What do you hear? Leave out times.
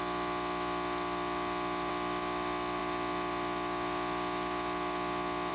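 Aquarium pump running with a steady, unchanging hum made of several held tones.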